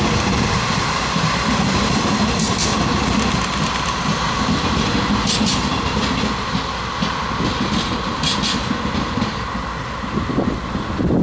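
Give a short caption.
A slow-moving oversize freight train worked by DD51 diesel-hydraulic locomotives passing, with a low diesel rumble and a steady whine.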